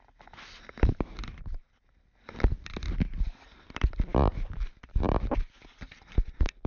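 Fingers handling a GoPro HERO4 Silver camera and its housing right at the microphone: irregular rubbing, scraping and sharp knocks, with two short squeaks about halfway through.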